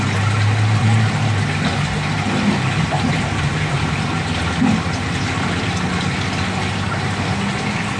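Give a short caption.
Steady running water from the circulation pipe of a mud crab fattening tub, over a low hum that wavers in pitch.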